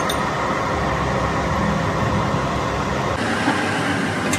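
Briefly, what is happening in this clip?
Metal lathe taking a cut on a cast iron truck engine piston.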